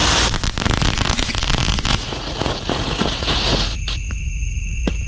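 Red Rhino 'Kids Garage' minivan novelty firework burning on the ground: a hissing spray of sparks that breaks into loud, rapid crackling for about two seconds, then dies away about four seconds in. A single sharp pop comes near the end.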